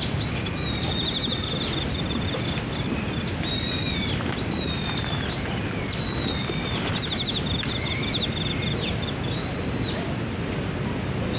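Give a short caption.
A bird calling over and over outdoors.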